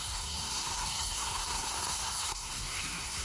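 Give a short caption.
Small handheld rotary tool running at high speed with a steady high-pitched whine, starting a moment in.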